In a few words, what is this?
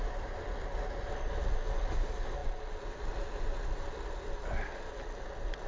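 bicycle riding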